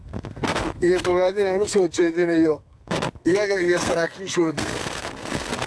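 A man shouting in short, high-pitched phrases through a handheld microphone, with sharp cracks in the gaps between phrases.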